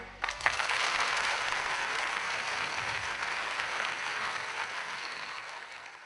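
A show band's last held chord cut off by two sharp hits, then a large audience applauding, fading out near the end.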